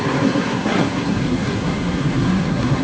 Montigny-lès-Metz, France - irish train in the park